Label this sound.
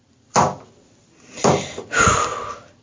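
knocking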